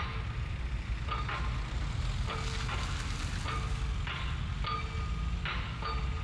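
Repeated metallic clanks, like a hammer on steel, each ringing briefly, coming irregularly about once a second and often in quick pairs, over a steady low rumble of traffic.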